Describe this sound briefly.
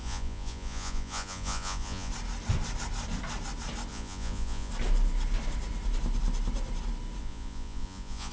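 A large flat paintbrush scrubbing acrylic paint onto a stretched canvas in quick, repeated back-and-forth strokes.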